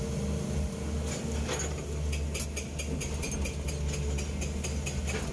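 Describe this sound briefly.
Long-arm excavator's diesel engine running steadily, heard from inside the cab.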